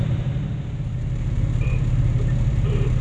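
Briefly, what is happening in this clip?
Heavy diesel engines of mining equipment running with a steady low drone.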